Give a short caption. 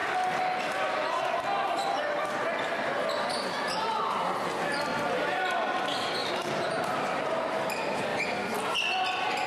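Basketball dribbling and bouncing on a hardwood court during a game, with a crowd's voices and shouts echoing through a large gym.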